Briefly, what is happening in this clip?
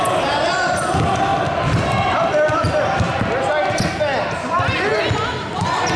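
Basketball being dribbled on a hardwood gym floor during a game, with many voices of players, coaches and spectators calling out, reverberating in the large gym.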